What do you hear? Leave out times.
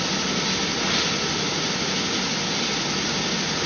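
Steady mechanical hum and hiss of background machinery or ventilation, unchanging throughout.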